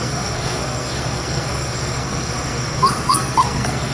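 A young puppy whimpering: three short, high squeaks about three seconds in, over a faint steady hum.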